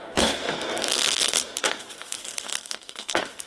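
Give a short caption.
92-shot consumer fireworks cake firing.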